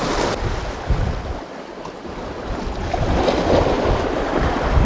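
Sea surf washing against a rocky shore, with wind gusting on the microphone.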